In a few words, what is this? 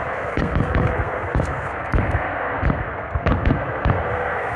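fireworks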